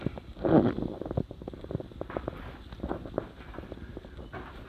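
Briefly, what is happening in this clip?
Footsteps climbing bare wooden stairs, with plaster debris crunching underfoot: a string of irregular knocks and crackles.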